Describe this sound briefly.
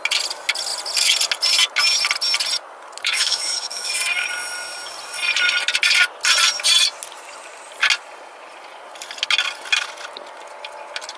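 Scattered scrapes, knocks and water splashing from a bucket.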